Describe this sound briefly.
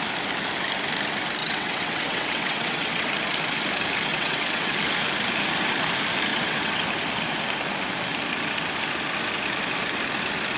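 Heavy surf breaking and washing steadily, with the drone of fishing boat engines running under it as the boats cross the breakers.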